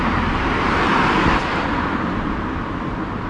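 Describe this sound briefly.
Traffic on a city street.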